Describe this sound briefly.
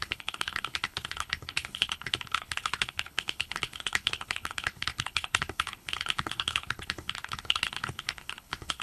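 Fast typing on a Tofu60 Redux mechanical keyboard with MZ Z1 switches, ABS double-shot Cherry-profile keycaps and an FR4 plate in a foam-dampened case: a dense, continuous stream of keystrokes.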